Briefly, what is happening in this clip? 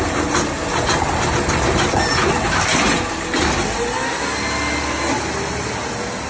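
McNeilus ZR automated side-loader garbage truck working a pickup: the engine and hydraulics run steadily while a string of loud bangs and knocks comes from the arm lifting a trash cart and shaking it out into the hopper, with a hiss of the air brakes.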